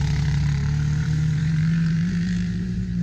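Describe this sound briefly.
A sport ATV accelerating hard on sand.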